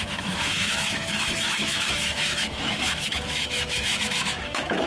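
Short stiff-bristled brush scrubbing back and forth over the wet shell of a soaked hard-shelled gourd, a steady run of quick scratchy strokes as the softened outer skin comes off easily.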